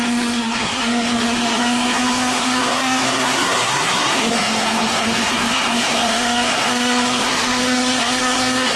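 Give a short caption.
Mini Miglia race car's BMC A-series four-cylinder engine, heard from inside the cabin, driven hard. Its pitch climbs through each gear and drops back at every shift, again and again.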